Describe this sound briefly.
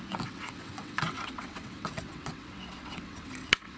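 Irregular small plastic clicks and taps from ribbon cables and their connectors being handled and pushed into place on a PAT tester's circuit board, with a few sharper clicks.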